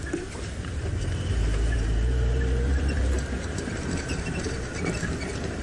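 Open safari game-drive vehicle driving along a dirt track: a low engine rumble that swells for a couple of seconds in the middle, with light rattles and knocks from the vehicle.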